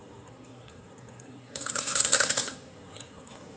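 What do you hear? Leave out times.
Crunching bite into crispy chicharon (deep-fried pork rind).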